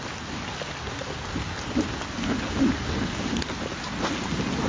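Steady outdoor noise: an even hiss over a fluctuating low rumble, with a couple of faint clicks in the second half.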